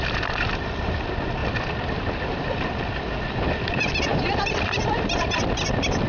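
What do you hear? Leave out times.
Wind rumbling on a bike-mounted camera's microphone, mixed with tyre and road noise from a moving bicycle, growing louder as the bike picks up speed. A few short clicks and rattles come through along the way.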